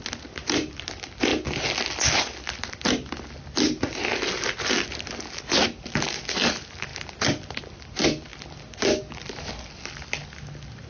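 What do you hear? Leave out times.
Hands squeezing, stretching and pressing a large mass of slime: sticky squelching and crackling with sharp pops as trapped air pockets burst, coming irregularly.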